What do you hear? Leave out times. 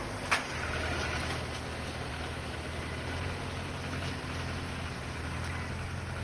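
Tractor diesel engines running under load while one tractor tows a stuck tractor free.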